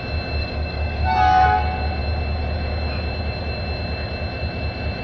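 A single short blast of a train horn, about half a second long, a little over a second in. It sounds over a steady low rumble and two thin, steady high-pitched tones.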